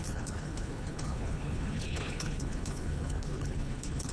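Typing on a computer keyboard: irregular single keystroke clicks, over a steady low hum.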